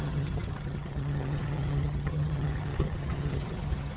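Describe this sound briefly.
4x4 vehicle engine running under load, its pitch rising and falling repeatedly as it revs up and eases off while driving.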